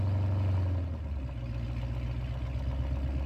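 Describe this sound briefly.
Chrysler 300 SRT's HEMI V8 idling from a cold start, a steady low exhaust note through the dual tips.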